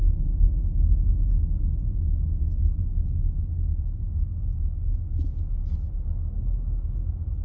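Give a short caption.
Car interior road and engine rumble in slow stop-and-go traffic, a steady low drone that swells and eases.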